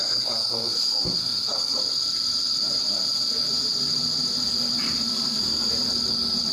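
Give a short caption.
A steady, high-pitched night chorus of crickets runs without a break.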